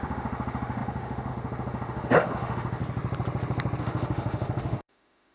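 Small motorcycle engine running at a low, steady idle, pulsing about ten times a second, with one short loud sound about two and a half seconds in. The sound cuts off abruptly about five seconds in.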